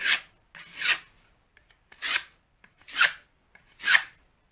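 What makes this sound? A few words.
filling knife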